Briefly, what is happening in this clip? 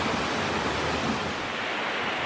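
Waterfall pouring, a loud, steady rushing of water with no change in its sound.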